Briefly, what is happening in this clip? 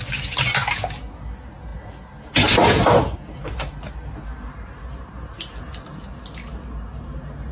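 Kitchen handling sounds as a bowl of egg-and-cream quiche filling is readied and poured into a pastry crust.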